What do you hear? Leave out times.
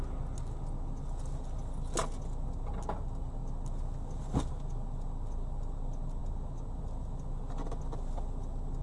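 Car running steadily with a low rumble.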